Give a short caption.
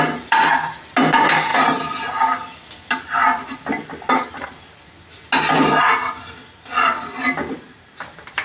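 A perforated steel skimmer scraping and knocking against a non-stick kadai and a steel plate as roasted nuts are scooped out of ghee, each stroke with a short metallic ring.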